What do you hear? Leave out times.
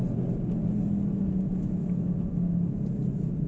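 Steady low rumble of a car's engine and tyres heard from inside the cabin while driving, gradually growing quieter.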